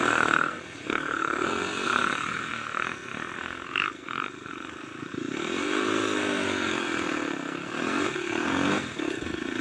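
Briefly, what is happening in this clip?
Dirt bike engine revving up and down over and over as it is ridden up a rough, steep singletrack trail, close to the bike, with rattling from the bike over the bumps.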